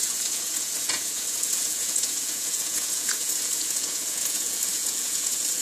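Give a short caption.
Steady high-pitched sizzle of masala frying in oil in a pan, with a few faint soft clicks.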